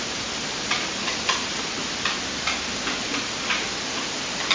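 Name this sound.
ticks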